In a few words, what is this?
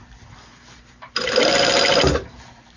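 sewing machine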